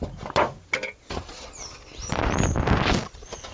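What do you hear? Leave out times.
A thin metal sheet being bent and pressed by gloved hands around a wooden post: scattered crinkling, rattling and sharp taps.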